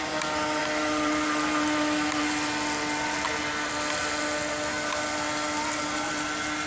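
Small electric motor of a toy remote-controlled speedboat whining steadily at an even pitch as the boat runs across the water. A few sharp clicks sound over it.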